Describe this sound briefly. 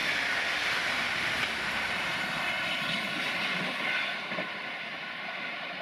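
Passenger train passing at speed.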